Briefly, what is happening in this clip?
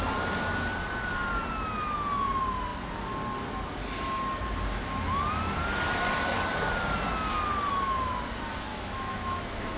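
Emergency vehicle siren over a low traffic rumble.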